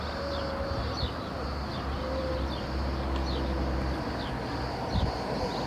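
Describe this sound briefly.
Outdoor hillside ambience.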